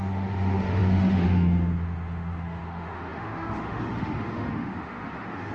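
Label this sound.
engine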